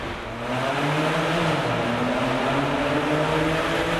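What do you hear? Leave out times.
Car engine pulling under acceleration, heard from inside the car.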